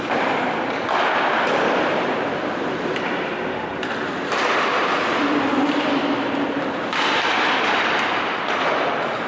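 Ice hockey play in an echoing rink: several sudden thuds of the puck and players against the boards, each trailing off in reverberation, over a steady scrape of skates on the ice.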